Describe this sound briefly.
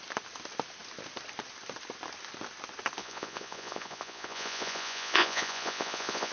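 Heavy rain falling on a tent, with many separate drops striking close by. Late on, the rain turns brighter and more open, and a few sharp clicks of small hard objects being set down stand out.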